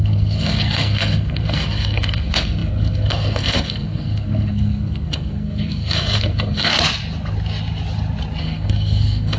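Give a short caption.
A cardboard shipping box being cut and torn open, its flaps bending and its packing crackling, in an uneven string of sharp rustles, creaks and rips. A steady low hum runs underneath.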